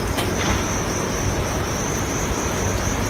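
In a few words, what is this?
insect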